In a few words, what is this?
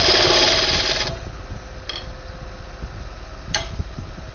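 wood lathe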